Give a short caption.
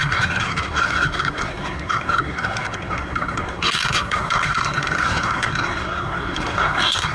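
Glass marbles rolling along plastic track and circling in plastic funnel bowls: a steady rolling rumble.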